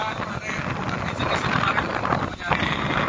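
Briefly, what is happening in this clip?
Wind buffeting the microphone: a loud, ragged rumble, with faint voices under it.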